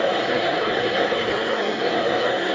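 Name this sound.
steam locomotive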